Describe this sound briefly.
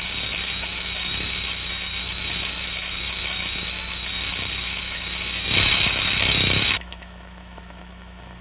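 Night ambience of crickets: a steady high trill over hiss.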